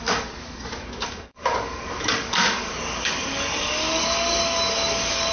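Yeedi Vac Max robot vacuum running across a hardwood floor: a steady motor hum and hiss, with a few sharp clicks, the loudest about two and a half seconds in. Around halfway through a whine rises and then holds steady.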